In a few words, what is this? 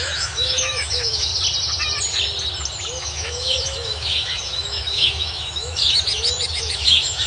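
birds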